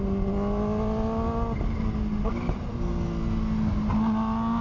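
Kawasaki Ninja H2's supercharged inline-four engine running on the road under steady throttle. Its note climbs slowly, drops briefly about two seconds in and again near three seconds, then climbs again.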